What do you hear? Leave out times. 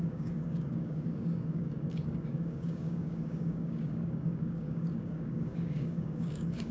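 Steady low hum throughout.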